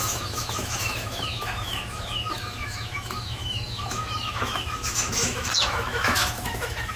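Parrots calling: a quick run of short, repeated chirps, about two a second, then a few louder, harsh squawks near the end.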